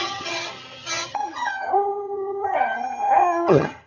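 A homemade "fart bag pipe", an inflated rubber glove with drinking-straw pipes squeezed like a bagpipe, giving a reedy, wavering wail. The pitch holds, drops lower about one and a half seconds in, then bends down and back up before cutting off near the end.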